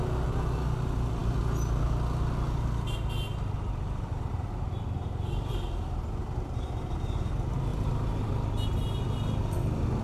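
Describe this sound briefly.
Road traffic heard from a motor scooter creeping through a jam: a steady low rumble of engines from the scooter and the surrounding motorcycles and cars, with a few short horn toots.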